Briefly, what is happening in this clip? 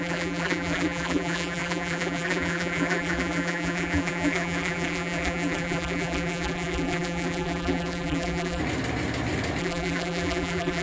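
Narrow-fabric tape machine running at speed while making striped tape, with a steady, rapid mechanical clatter.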